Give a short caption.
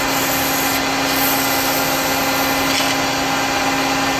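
Wood lathe running steadily with a constant motor hum, with a few short spells of hissing, scraping noise over it as the turning is worked.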